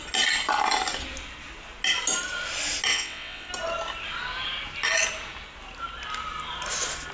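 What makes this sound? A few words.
cutlery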